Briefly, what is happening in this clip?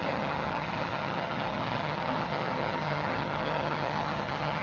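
Steady rushing background noise with a faint low hum, unchanging throughout.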